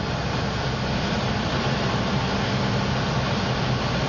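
Single-engine light aircraft's engine and propeller running steadily at cruise power, heard from inside the cabin.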